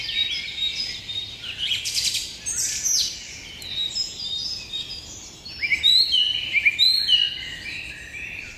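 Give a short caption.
Many birds singing and chirping at once: a dense chorus of quick, high chirps and trills that overlaps without a break.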